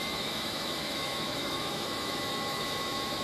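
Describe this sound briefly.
Operating Trane screw-type chiller and its circulating water pumps running steadily: a constant machinery drone with a steady high-pitched whine on top.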